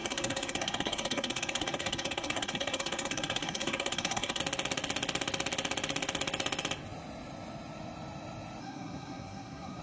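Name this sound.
shockwave therapy device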